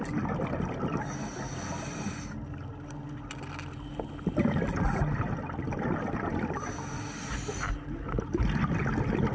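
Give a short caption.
Scuba diver breathing through a regulator underwater: a hiss on each inhale.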